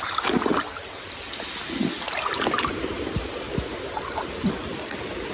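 Steady high-pitched insect chorus from the summer trees, with faint splashing and trickling of shallow river water as someone wades.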